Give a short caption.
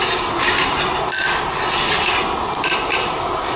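Scattered sharp clinks and knocks of fishing gear being handled on rock.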